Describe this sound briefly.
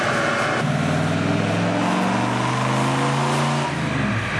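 Turbocharged Ford 5.0 V8 of a 1988 Mustang running on a chassis dyno, held at a steady speed for most of the time.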